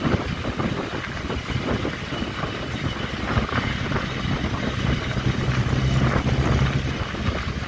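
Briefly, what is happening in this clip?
A vehicle driving along a road, heard from its open side window: steady engine and road noise with wind buffeting the microphone.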